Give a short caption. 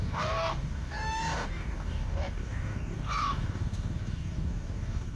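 Domestic geese honking now and then, six or seven short calls, over a steady low rumble.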